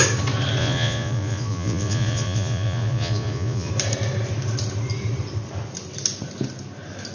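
Plastic clothes pegs clicking and rattling as they are handled in a bucket of washed clothes, with one sharp click just after the start. A low steady hum runs underneath and stops about six seconds in.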